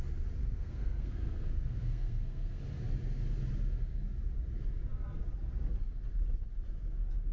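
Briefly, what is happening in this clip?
Double-decker bus on the move, heard from on board: a steady low rumble of engine and road noise.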